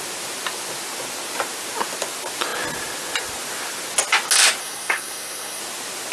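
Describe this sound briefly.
Small, faint metallic clicks of a precision screwdriver backing out a bayonet-mount screw on a Nikon zoom lens.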